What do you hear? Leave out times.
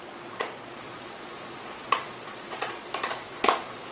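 Scattered, irregular light clicks and taps of a small screwdriver against screws and the laptop's plastic casing while the screen is fitted at the hinge.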